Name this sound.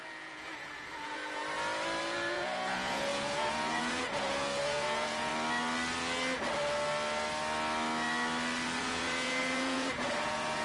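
race car engine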